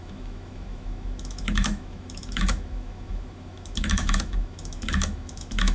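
Computer keyboard typing in short bursts of a few keystrokes each, with pauses between the bursts.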